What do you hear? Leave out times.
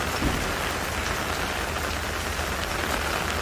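Steady rain falling, an even hiss of drops.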